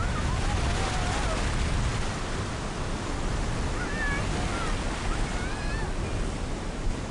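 Choppy surf washing and breaking on the shore, with strong wind buffeting the microphone in a steady low rumble. The surf swells louder about half a second in.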